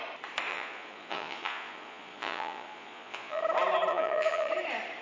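Table tennis ball clicking off paddles and table, single sharp ticks about every half second to second. A person's voice calls out loudly over the later part. The sound drops away abruptly about a second before the end.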